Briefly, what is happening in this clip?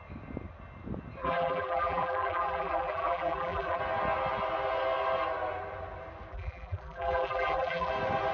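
Freight locomotive's air horn sounding three long blasts as the train approaches, two close together and a third after a longer pause.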